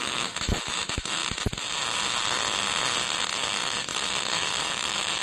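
Lincoln MIG welder's arc laying a bead on steel tubing: a few sharp sputtering pops at first, then a steady crackling hiss that cuts off abruptly near the end as the trigger is released.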